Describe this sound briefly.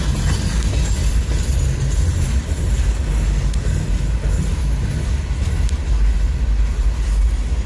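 Freight cars of a Union Pacific manifest train rolling past slowly under slow orders.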